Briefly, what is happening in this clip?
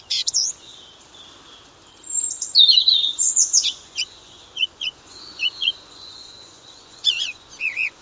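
Small birds chirping and singing in separate bursts: high-pitched calls, quick trills and short gliding notes, with quiet gaps between them.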